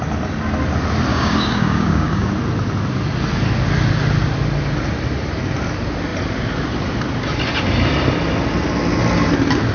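City road traffic: engines of cars, auto-rickshaws and motorbikes passing on the street, over a steady low engine hum, with a vehicle going past louder about eight seconds in.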